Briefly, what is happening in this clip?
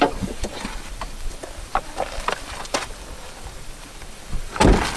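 Scattered light clicks and knocks of items being handled in the back of a vehicle.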